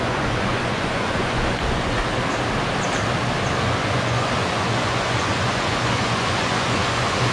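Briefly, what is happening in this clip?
Steady rush of a rocky stream flowing at the top of a waterfall: an even, unbroken noise of running water.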